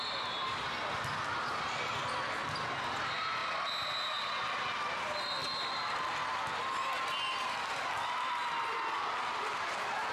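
Din of a large hall full of volleyball courts: volleyballs being hit and bouncing, over many voices shouting and chattering, with a few short high-pitched tones on top.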